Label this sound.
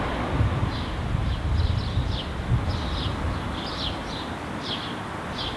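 outdoor ambience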